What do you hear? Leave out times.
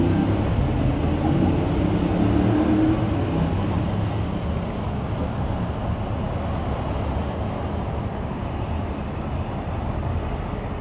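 Street traffic heard from a moving car.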